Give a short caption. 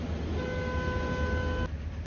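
Steady low rumble of a city bus's engine and road noise, heard from inside the moving bus.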